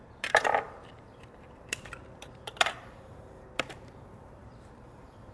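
A handful of short, sharp clicks and taps of a knife and a metal pineapple corer against a metal sheet pan as spiral-cut pineapple is sliced into rings. The loudest tap comes about two and a half seconds in.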